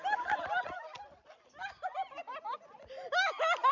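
People laughing in quick giggling runs that break off a little under one and a half seconds in and then pick up again.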